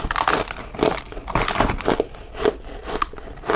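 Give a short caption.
Crunchy white frost ice being bitten, chewed and crumbled by hand: a dense, irregular run of crisp crunches and crackles.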